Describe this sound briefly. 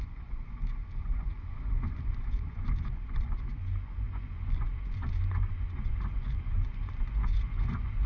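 Suzuki four-wheel drive driving along a bumpy sand track, heard from inside the cabin.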